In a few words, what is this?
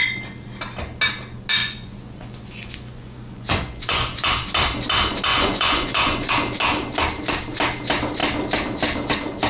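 hammer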